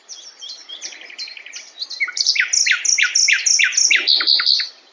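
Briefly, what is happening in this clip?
Common nightingale singing varied phrases of rapidly repeated notes.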